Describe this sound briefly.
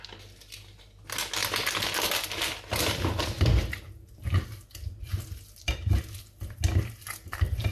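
Hands rubbing spice powder into raw sea bream pieces on a tray.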